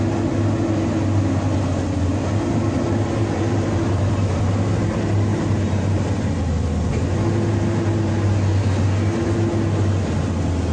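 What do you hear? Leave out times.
JCB JS205 excavator's diesel engine running at raised revs, heard from inside the cab. Its note dips and recovers several times as the machine is worked. This is a test run after the excavator was sunk in peat mud.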